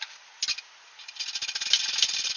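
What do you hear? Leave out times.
Small metal parts and hand tools clinking, rattling and scraping as hardware is bolted onto a welding machine setup.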